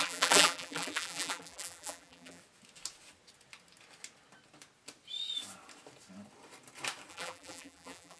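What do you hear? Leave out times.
Heavy cardboard shipping box being cut and pried open with scissors.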